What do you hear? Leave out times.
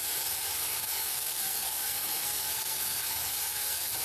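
Vegetable and spice paste frying in hot oil in a wok: a steady sizzle.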